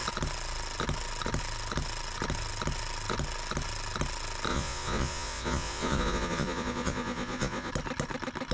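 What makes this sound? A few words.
model engine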